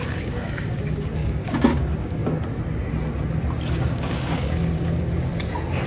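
Water poured from a plastic mug into a large steel basin, sloshed around and tipped out onto the ground as the basin is rinsed. A single sharp knock about one and a half seconds in.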